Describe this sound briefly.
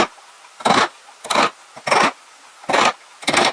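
A hand carving gouge cutting a decorative moulding in wood.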